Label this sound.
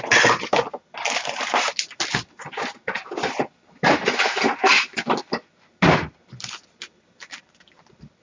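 card packaging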